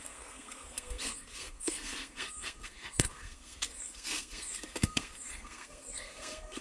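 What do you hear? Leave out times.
A metal hand blade scraping and tapping against packed clay earth in short, irregular strokes.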